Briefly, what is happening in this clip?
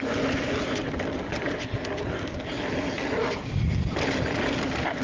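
Mountain bike being ridden down a dirt trail: continuous rolling and rattling riding noise.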